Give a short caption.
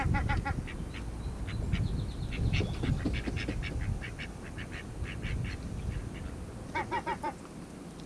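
Herring gull pecking feed pellets off a rock right beside the microphone, a quick series of sharp taps, with wind rumbling on the microphone.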